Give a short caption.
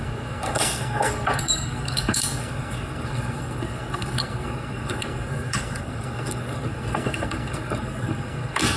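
Irregular metallic clicks and taps of a hand tool working at the locking tabs of a crud-covered set nut on a Toyota AB60E transmission case.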